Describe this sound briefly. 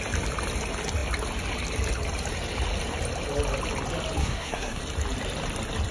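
Water trickling steadily down a small rock-built garden stream and waterfall into a pond, with occasional low bumps.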